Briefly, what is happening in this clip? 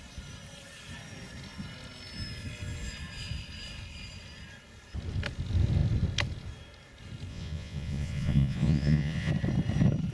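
Wind gusting on the microphone in heavy low rumbles, with the thin whine of a radio-controlled model seaplane's motor and propeller flying overhead.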